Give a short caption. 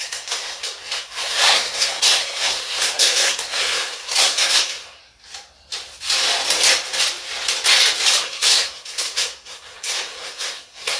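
Baking paper rustling and crinkling, first in patches as it is cut from the roll with scissors.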